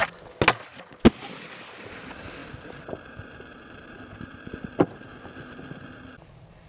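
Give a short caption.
Snowskate deck sliding and scraping over packed snow, with several sharp clacks as the board pops and lands on stairs, ledges and rails.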